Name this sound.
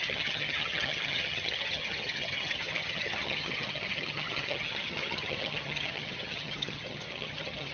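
running water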